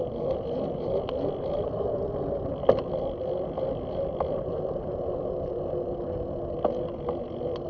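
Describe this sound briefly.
Bicycle rolling along a paved path, heard from a bike-mounted camera: a steady hum from tyres and drivetrain with scattered sharp clicks.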